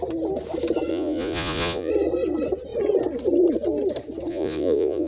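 Several domestic pigeons cooing at once, a continuous overlapping warble. There is a brief rustle about one and a half seconds in.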